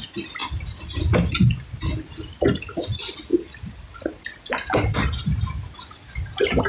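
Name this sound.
water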